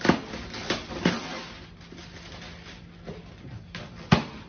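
Handling noise from a BB gun being lifted out of its packaging: a few sharp knocks and clacks in the first second and a half and one more near the end, with packaging rustling between them.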